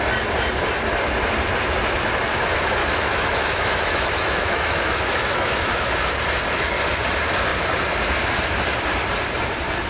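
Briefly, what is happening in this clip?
Loaded freight train of open gondola wagons rolling past, wheels clattering over the rail joints with a steady rolling noise.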